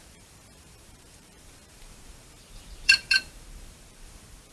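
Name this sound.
jay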